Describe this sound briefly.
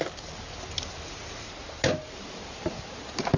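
Wood fire burning in a portable fire pit, giving several sharp, irregular pops and cracks.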